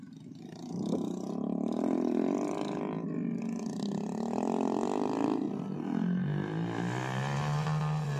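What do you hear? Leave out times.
Homemade trail motorbike engines revving up and down as the bikes ride across the field stubble.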